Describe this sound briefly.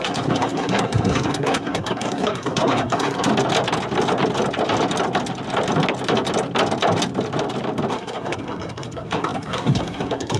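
Rain falling, heard as a steady hiss with a dense, irregular crackle of individual drops hitting close by.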